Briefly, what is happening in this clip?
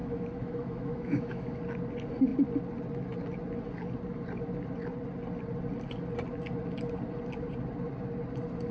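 A steady low hum carrying one constant tone, with a few scattered small clicks and taps.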